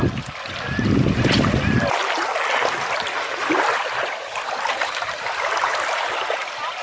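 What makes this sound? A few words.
wind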